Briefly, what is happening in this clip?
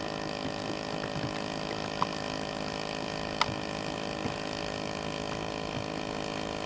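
Weedwacker engine driving a remote-controlled boat, running on at a steady pitch.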